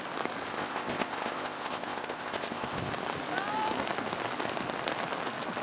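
Steady rain, with many small drops ticking on a surface close to the microphone. Faint distant calls rise briefly out of it about three and a half seconds in.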